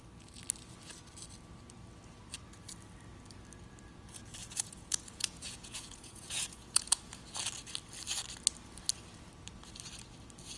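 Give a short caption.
Paper cupcake liner crinkling and tearing as fingers peel it away from a crumble-topped cupcake.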